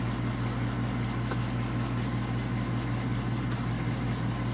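Steady low machine hum with an even rushing noise over it, running without change, and a few faint clicks.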